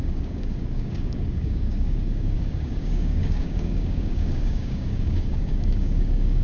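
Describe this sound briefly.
London bus engine with a burst turbo exhaust, heard from inside the bus.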